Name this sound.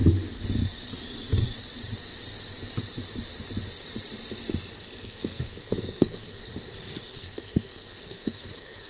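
whispering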